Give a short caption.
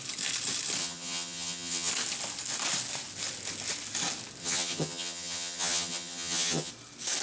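Bubble wrap and plastic packing film crinkling and crackling as they are handled and pulled off a cardboard parcel, in dense, irregular bursts of sharp crackles.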